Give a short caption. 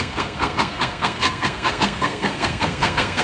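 Bulleid light pacific No. 34070 'Manston', a three-cylinder steam locomotive, pulling away with its train. The exhaust beats from the chimney start slow.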